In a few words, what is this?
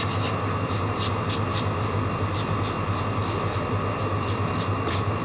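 paintbrush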